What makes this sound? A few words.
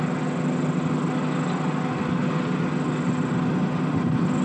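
engine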